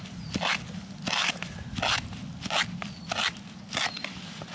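Footsteps crunching on the ground at an even walking pace, about eight steps, each a short crunch.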